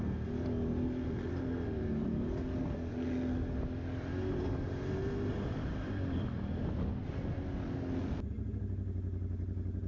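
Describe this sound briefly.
Can-Am Outlander XMR ATV's V-twin engine running under throttle on a rough dirt trail, its revs rising and dipping with the throttle.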